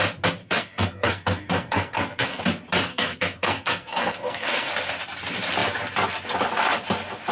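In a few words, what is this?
ice crushing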